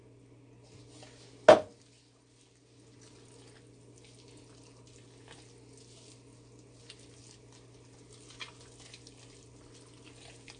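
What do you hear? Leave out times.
Silicone spatula stirring thick hot-process soap paste in a stainless steel pot: soft wet squelches and light scrapes and taps against the pot, over a steady hum. Two sharp knocks.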